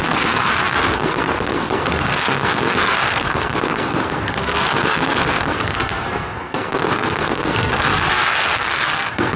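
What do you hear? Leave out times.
Fireworks display going off.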